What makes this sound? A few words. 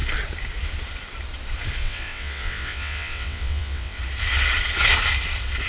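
skiing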